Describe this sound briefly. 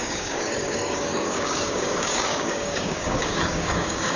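High-pressure washer jet spraying water onto a steel backhoe loader bucket: a steady hiss, with a motor running underneath.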